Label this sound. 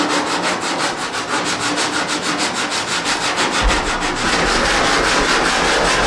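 sanding block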